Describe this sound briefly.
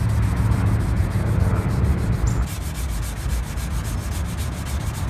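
320-grit sandpaper wrapped around a sponge, rubbed by hand over a car's painted steel body panels: a continuous run of quick back-and-forth sanding strokes.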